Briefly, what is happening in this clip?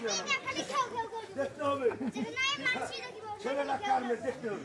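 Several voices talking and calling over one another.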